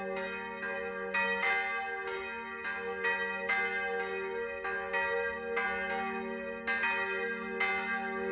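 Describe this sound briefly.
Two swinging church bells ringing together in an unbroken stream of strikes, their hum sustaining between strokes: the ringing that calls people to a church service.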